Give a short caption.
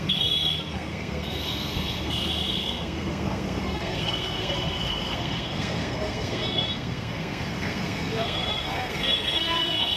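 Busy city street traffic noise.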